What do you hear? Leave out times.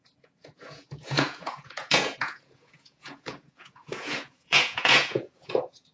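Hands handling and opening a metal trading-card tin: an irregular string of separate clicks, taps, scrapes and crinkles with short quiet gaps between them.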